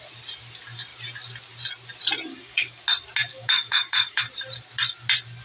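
Metal spoon tapping on a perforated slotted ladle (jhara), pushing gram-flour batter through into hot oil to form boondi. The taps start about two and a half seconds in and come roughly three a second, with faint frying oil beneath.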